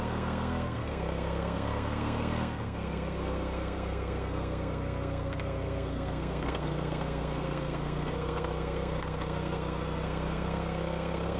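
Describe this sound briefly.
V-twin motorcycle engine running under way, heard from the rider's seat. The engine note holds fairly steady for long stretches.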